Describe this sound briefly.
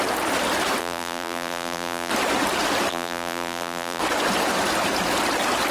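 Shallow stream running over a rocky bed: a steady rush of flowing water.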